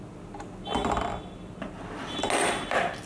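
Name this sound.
coins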